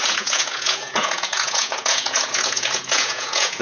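Margarine sizzling in a frying pan, with quick irregular crackling pops.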